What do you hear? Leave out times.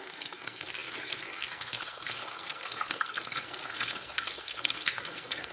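Quail eggs frying in hot oil in a cast-iron skillet: continuous sizzling crowded with sharp crackles and pops of spattering oil.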